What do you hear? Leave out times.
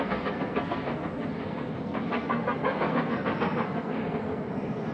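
Steam-hauled train passing.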